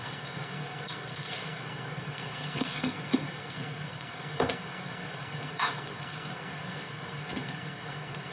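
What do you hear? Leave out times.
Separate sharp clinks and taps of tableware.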